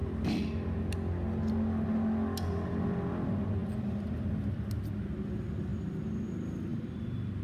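A steady low mechanical hum with a few light clicks.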